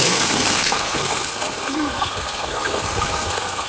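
A crowd of farmed pangasius catfish churning and splashing at the pond surface in a feeding frenzy. The splashing is loudest right at the start and settles within about a second into steady continuous splashing.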